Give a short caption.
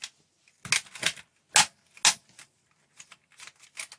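Irregular sharp clacks and knocks from a computer keyboard assembly with a metal back plate being handled and set down on a workbench mat.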